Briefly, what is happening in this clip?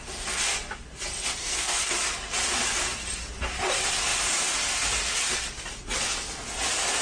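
Packaging rustling in repeated swells as a hood panel for an RC truck body is unwrapped by hand, with a few light clicks.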